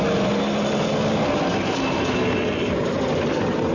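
Steady mechanical rumble with a faint low hum running under it.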